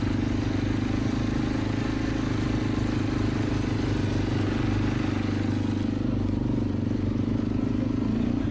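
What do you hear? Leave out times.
ATV (quad bike) engine running steadily while the quad drives along a snowy track, heard close up from on board.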